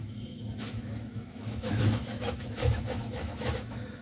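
Kitchen knife sawing through a whole pineapple's tough rind and fibrous flesh, cutting it into round slices: quiet, irregular back-and-forth strokes.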